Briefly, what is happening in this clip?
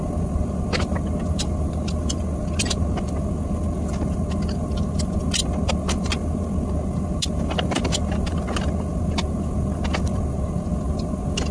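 Scattered clicks and taps of tools on sheet metal.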